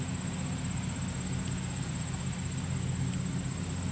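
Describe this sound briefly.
Twin-engine turboprop airliner flying overhead.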